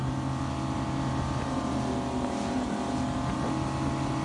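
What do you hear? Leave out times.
Yamaha XTO 425 V8 outboard motor running hard under way, a loud, steady engine note over the rushing water of the wake.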